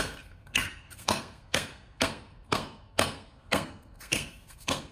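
Steel axe blade chopping down on a hard rock again and again, about two sharp hits a second, each with a short ring. The edge is being deliberately dulled against the stone.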